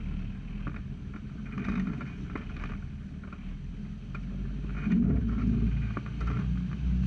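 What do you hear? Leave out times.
Nissan GQ Patrol 4WD engine running as the vehicle works along a rough sandy track, its note rising and falling with the throttle.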